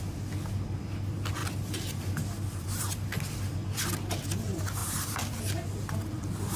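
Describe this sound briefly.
Hands handling a CD jewel case, its paper booklet and a set of postcards: scattered light plastic clicks and paper rustling and sliding, over a steady low hum.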